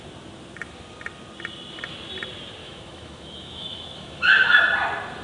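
A dog yelps once, loud and short, its pitch falling away, about four seconds in, after a run of five faint ticks.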